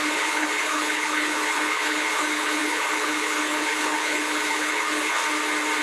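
Blendtec blender running on its cold juice cycle, a steady, even whine as it blends shredded coconut and water into coconut milk.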